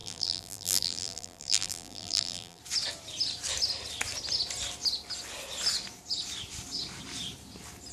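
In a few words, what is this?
bird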